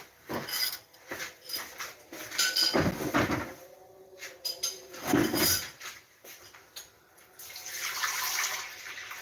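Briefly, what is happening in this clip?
Dishes and utensils clinking and knocking.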